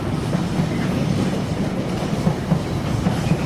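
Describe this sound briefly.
Container wagons of a long intermodal freight train rolling past on the main line: a steady rumble of steel wheels on rail, with irregular clattering peaks as the bogies pass over the track.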